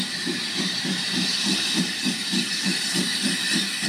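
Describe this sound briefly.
Bagnall saddle-tank steam locomotive No. 2 approaching with its train.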